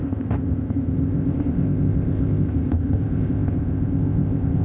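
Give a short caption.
Engine and road noise heard from inside a moving vehicle.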